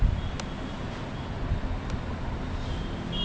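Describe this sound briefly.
Steady low rumble like road traffic.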